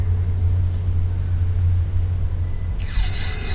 Sound effects > Other
Bowing metal stairs with cello bow 7
Bowing the metal part of the staircase in our apartment building. It's very resonant and creepy.
atmospheric, bow, eerie, effect, fx, horror, metal, scary